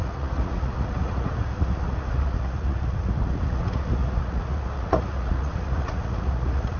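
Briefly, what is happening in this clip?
Engines of a 58-foot sportfishing boat running steadily underway, a constant low rumble mixed with wind on the microphone and rushing water from the wake.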